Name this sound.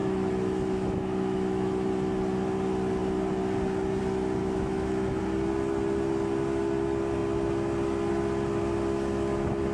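motorboat engine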